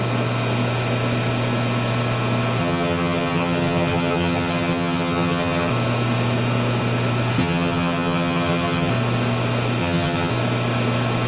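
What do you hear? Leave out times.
Steady electric machinery hum: a constant low drone with several fixed tones above it that do not change.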